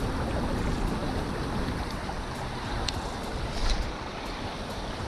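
Steady wind rush on the microphone, with a short whirring burst about three and a half seconds in as a baitcasting rod is cast.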